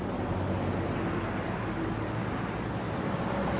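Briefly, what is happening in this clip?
Loud, steady engine and road noise from a convoy of race team cars driving past.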